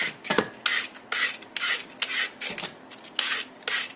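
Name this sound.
papaya shredder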